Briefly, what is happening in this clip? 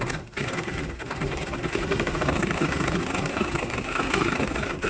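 Pocket-knife folding saw blade cutting through a wooden stick held in a vise.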